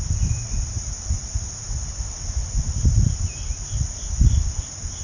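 Steady high-pitched chorus of insects, with a low uneven rumble of wind on the microphone.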